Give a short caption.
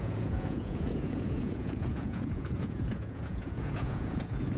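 A farm tractor driving on a flooded test track, its engine running and its tyres throwing up water spray, heard as a steady rush of noise.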